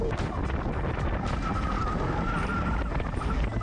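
Mountain bike riding down a dirt forest trail: tyres rumbling over the ground and the bike rattling and clicking over bumps, with wind on the microphone.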